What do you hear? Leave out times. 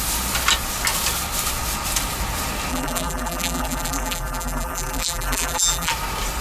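Steady low rumble and hiss around a steaming commercial noodle boiler, with a few sharp metallic clinks of its stainless steel lid and of utensils against the wire noodle baskets.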